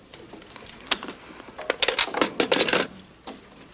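A quick run of sharp clicks and clatters: one about a second in, then many close together for about a second, and a last one shortly after.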